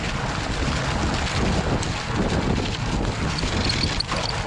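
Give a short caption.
Steady running of the vehicle towing a narrow trail groomer over snow, its engine noise mixed with wind buffeting the microphone.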